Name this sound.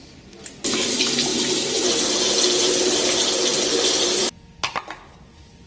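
water tap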